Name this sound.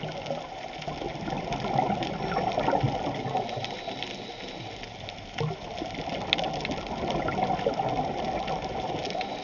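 water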